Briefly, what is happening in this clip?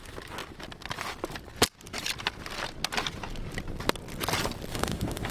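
Small campfire of dry grass tinder and birch twigs crackling as it catches, with irregular sharp pops and snaps.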